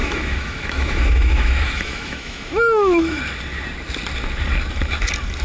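Low wind rumble on an action-camera microphone outdoors on a ski slope, with one short call from a person's voice, rising then falling, about two and a half seconds in, and a sharp click near the end.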